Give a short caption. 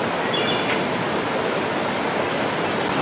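Creek water flowing in a steady rush.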